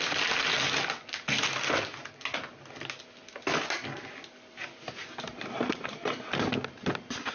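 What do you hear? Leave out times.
Plastic food packaging crinkling and rustling as groceries are handled and packed into a cardboard box.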